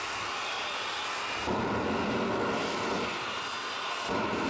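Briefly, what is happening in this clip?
A jet engine on a show fire truck runs loud and steady at high thrust, its exhaust blasting flames across a car.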